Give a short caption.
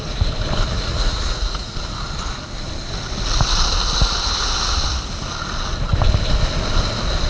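Skis carving turns on packed snow.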